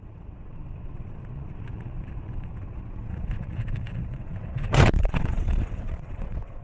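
A car driving, with a steady low road-and-engine rumble, then a loud collision impact about three-quarters of the way through, followed briefly by rattling.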